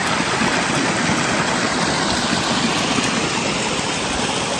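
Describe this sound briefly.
Small mountain creek cascading over mossy rocks.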